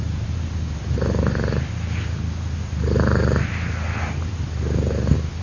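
Grey tabby kitten purring faintly, the purr swelling and easing with each breath about every two seconds.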